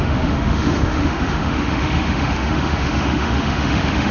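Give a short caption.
Freight and bunk cars of a work train rolling past at low speed: a steady rumble and rattle of wheels on the rails.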